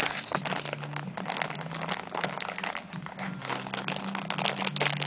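Clear plastic toy packaging crinkling and crackling as it is handled and opened, in a dense run of quick, irregular crackles.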